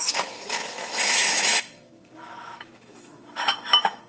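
Aerosol shaving cream can being shaken for about two seconds, a loud noisy rattle. A few short light knocks follow near the end.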